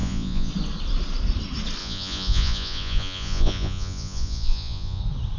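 Small songbirds singing, many quick high notes that are busiest in the middle, over a steady low rumble on the microphone. A single sharp knock sounds just before three and a half seconds in.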